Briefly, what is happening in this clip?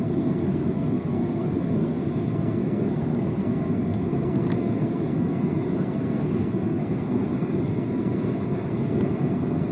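Steady jet-airliner cabin noise: the even rumble of engines and airflow heard from inside the passenger cabin.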